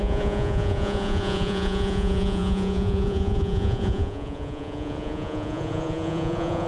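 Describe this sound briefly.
Boat-mounted 2.8-litre VW VR6 six-cylinder engine running at speed, its pitch rising and falling with the throttle over several separate stretches.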